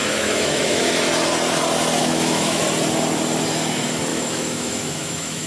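Engine of a passing vehicle: a low engine hum that swells to its loudest about one and a half seconds in, then slowly fades away.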